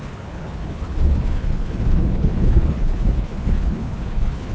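A low, uneven rumble that comes up about a second in, with a faint hiss beneath it.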